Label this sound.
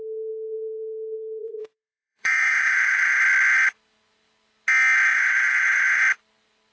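emergency alert tone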